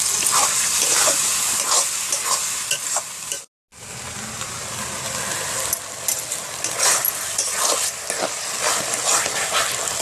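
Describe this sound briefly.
Onion-tomato masala with spices and salt sizzling in a kadai, stirred with a metal ladle that clicks and scrapes against the pan.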